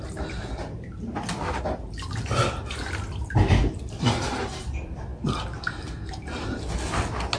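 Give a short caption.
Water sloshing and dripping in a bowl as a person doing push-ups dips his face into it, in small irregular splashes.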